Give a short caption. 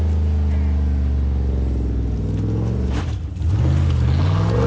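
A car engine revving hard over and over.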